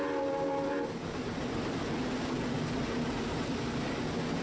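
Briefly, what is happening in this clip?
Steam locomotive S.P.L.CO. #28's whistle heard from inside the cab.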